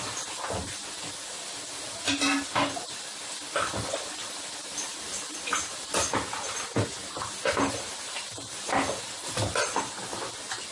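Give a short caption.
A spoon knocking and scraping in a plastic mixing bowl while food is stirred, in irregular clinks and taps, over a steady sizzle of potato chips frying in a pan.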